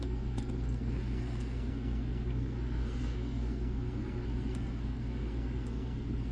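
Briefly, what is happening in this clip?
Steady low background rumble, with a few faint, scattered light clicks of a pick working the pins inside a Zeiss Ikon TK5 lock.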